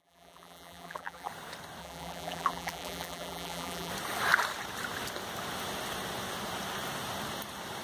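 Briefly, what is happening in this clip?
Rushing floodwater.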